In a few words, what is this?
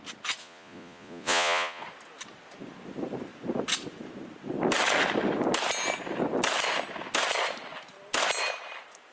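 gunshots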